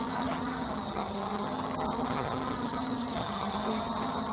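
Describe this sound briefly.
Small camera drone's propellers and motors whirring steadily, the pitch dipping and rising slightly a few times as it manoeuvres.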